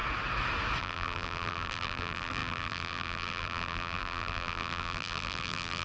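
Siemens Desiro diesel multiple unit approaching slowly, a steady running noise with occasional sharp clicks of wheels over rail joints and points, the clicks coming closer together near the end.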